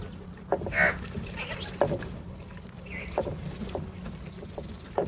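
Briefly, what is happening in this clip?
A flock of house crows feeding at bowls. A steady scatter of short pecking taps is broken by a few wingbeats and several harsh caws.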